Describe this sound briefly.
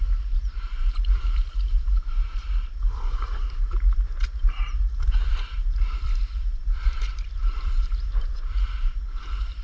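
Stand-up paddleboard paddle strokes dipping and pulling through river water at an even, repeating pace, with water lapping at the board. A steady low rumble lies under it all.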